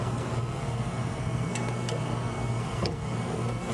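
Steady low machinery hum, with a few light clicks and taps of a wire being worked into a contactor's screw terminal with a screwdriver.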